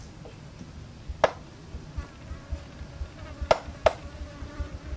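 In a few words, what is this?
knocks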